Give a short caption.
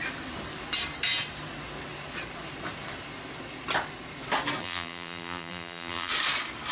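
Iron tools and rods clinking and scraping against each other and the forge as a charcoal fire is raked and a bundle of thin iron rods is pushed into the coals: irregular metallic clatters.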